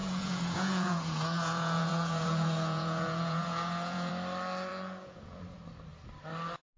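Rally car engine at high revs: a quick rise in pitch at the start, then a steady high note held for several seconds that fades away. After a sudden cut about six and a half seconds in, another rally car's engine is heard at a similar pitch.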